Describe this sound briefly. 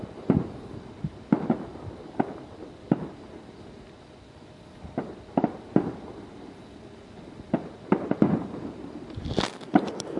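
Distant aerial fireworks shells bursting: sharp bangs come in irregular clusters of two to several, with short lulls between volleys.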